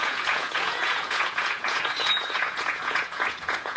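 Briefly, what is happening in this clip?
Congregation applauding: many people clapping at once.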